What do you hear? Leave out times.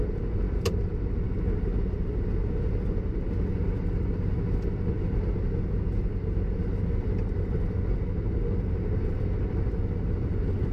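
Class 153 diesel railcar running at speed, heard from inside its rear cab: a steady low rumble of wheels on rail and the underfloor Cummins diesel engine, with a steady hum.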